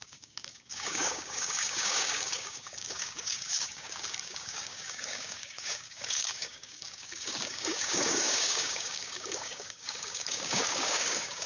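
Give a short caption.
A hooked arapaima thrashing at the water's surface, splashing and churning the water in a series of surges.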